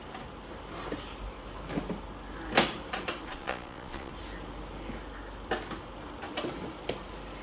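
Scattered small clicks and knocks of plastic and metal parts being handled at the wheel hub of a children's electric ride-on quad as a wheel's washer and nut are fitted by hand. The loudest knock comes about two and a half seconds in.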